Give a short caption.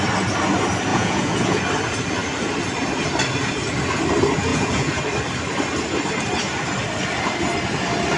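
Green Line Express passenger train passing close by at high speed.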